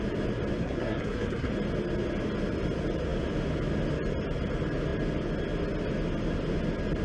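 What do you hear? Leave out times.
Loud, steady engine-room din of a cargo ship's running machinery beside its auxiliary diesel generator sets: a dense, unbroken rumble with a thin steady whine on top.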